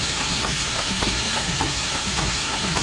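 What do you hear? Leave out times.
Model twin-cylinder overcrank engine running on compressed air.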